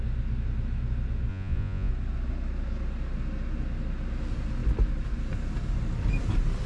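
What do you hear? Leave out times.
Case IH tractor engine running steadily with a low hum.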